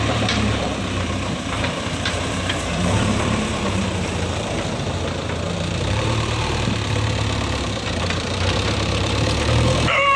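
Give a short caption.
JCB 3DX backhoe loader's four-cylinder diesel engine running steadily as the machine moves with its loader bucket lowered.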